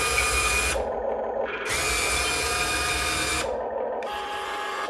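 Diecast Masters 1:20 CAT 330D L remote-control excavator working its boom and bucket with the sound module on: electric motors whirring together with played-back hydraulic hiss and squeak effects. It comes in bursts of about two seconds, the first ending about a second in, a second from just under two seconds to nearly four, and a softer one near the end.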